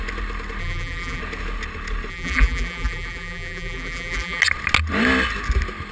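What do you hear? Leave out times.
Off-road motorcycle engine running steadily on a rough trail, with sharp knocks and clatters over it.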